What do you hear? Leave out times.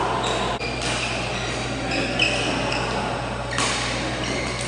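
Badminton doubles rally in a large, echoing sports hall: rackets striking the shuttlecock.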